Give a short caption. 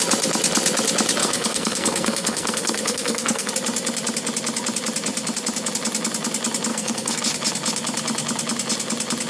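Model vertical entablature steam engine running steadily on steam, with a rapid, even beat of exhaust and valve-gear clicks over a hiss.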